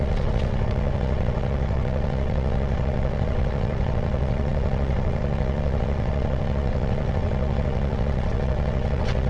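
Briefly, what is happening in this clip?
Kubota BX23S subcompact tractor's three-cylinder diesel engine idling steadily.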